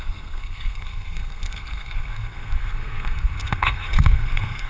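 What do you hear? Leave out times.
Mountain bike descending rough forest singletrack.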